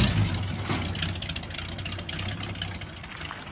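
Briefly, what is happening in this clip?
Old pickup truck engines.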